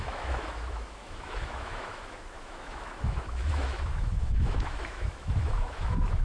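Wind buffeting the microphone in irregular low gusts, strongest in the second half, over a soft wash of small waves lapping on the rocky shore.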